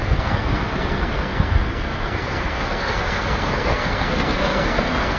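Steady rushing of wind and choppy water, with gusts buffeting the microphone in uneven low thumps.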